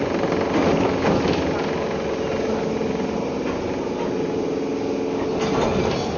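Enoden electric train running, heard from inside the carriage: a steady hum over the rumble of the wheels, with a few light clicks.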